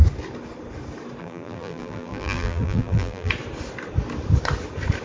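A sheet of craft paper being folded and creased by hand: soft rustles and scattered crinkles as the pleats are pressed flat, after a dull low thump right at the start.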